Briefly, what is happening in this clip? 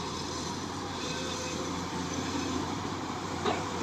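SANY SY205C crawler excavator's diesel engine running steadily as the machine travels on its tracks over dirt.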